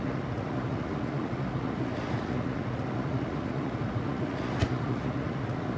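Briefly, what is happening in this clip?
Steady low mechanical hum with two single clicks.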